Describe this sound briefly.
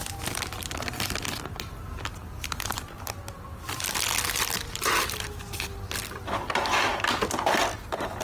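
Clear plastic blister packaging and a small plastic action figure being handled: a scatter of sharp plastic clicks and taps.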